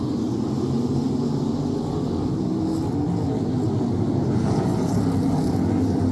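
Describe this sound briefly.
A field of modified race cars running laps, their engines loud and continuous, rising and falling in pitch as the cars sweep past.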